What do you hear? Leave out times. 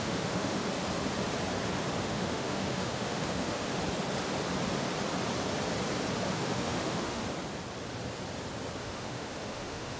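Mountain stream rushing and cascading over boulders: a steady loud hiss of water. Its level shifts a few times.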